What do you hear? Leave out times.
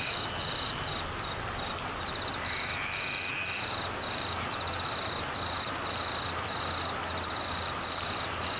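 Steady heavy rain falling on foliage and ground.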